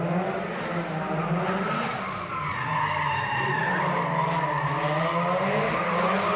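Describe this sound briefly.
Two Subaru drift cars drifting in tandem.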